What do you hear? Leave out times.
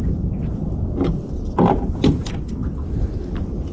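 Several short knocks and clatters.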